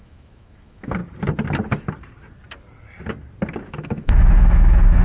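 Clicks, knocks and clatter from about a second in, as a cooler lid and gear are handled in a small fishing boat. About four seconds in, a loud, steady, low drone cuts in suddenly: engine and road noise of a moving pickup truck, heard from inside the cab.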